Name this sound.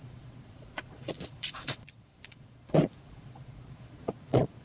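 dice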